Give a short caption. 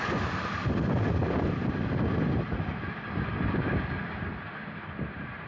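Amtrak Carolinian's stainless-steel Amfleet passenger cars rushing past at speed.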